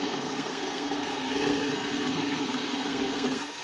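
Tap water running steadily through an LED water-saving aerator nozzle on a bathroom faucet, splashing into the washbasin and over hands being rinsed under the stream.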